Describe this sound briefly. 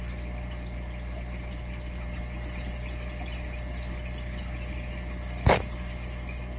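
Reef aquarium's pumps and water circulation running with a steady hum and wash of water.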